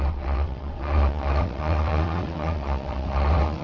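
Truck diesel engine running, heard from inside the cab over the engine cover, with a deep, unevenly pulsing low rumble. It is running well after the fuel pickup's strainer was cleaned, the air bled out and a valve replaced.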